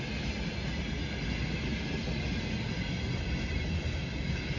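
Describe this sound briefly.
2ES6 electric locomotive hauling a freight train.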